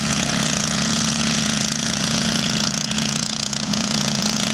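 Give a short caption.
Lawn tractor's small engine running steadily under load as it pulls a weight-transfer sled, with a rattly, even hum.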